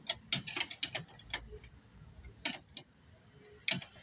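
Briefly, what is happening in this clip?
Metal combination wrench turning bolts with washers on a steel battery-mounting bracket: sharp, irregular metallic clicks and clinks, singly and in small clusters, as the wrench is fitted and turned.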